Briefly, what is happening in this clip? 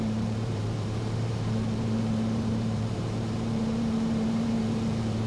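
Twin-engine Cessna's piston engines and propellers heard from inside the cabin in flight.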